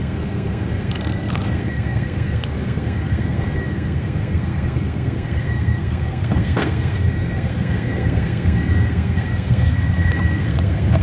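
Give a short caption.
Steady low rumble and hum inside a parked Boeing 787-8 airliner cabin, with a faint steady whine and a few light clicks and knocks.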